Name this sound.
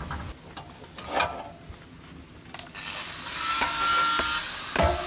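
hammer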